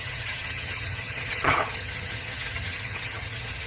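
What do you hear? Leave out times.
Diced pork, potatoes, carrots and apple sizzling steadily as they fry in a pan, stirred now and then with a wooden spatula.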